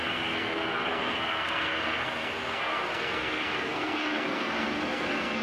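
Boeing 757-222 with twin Pratt & Whitney PW2037 turbofans climbing out at takeoff power: loud, steady jet-engine noise with droning tones that slowly fall in pitch as the plane passes.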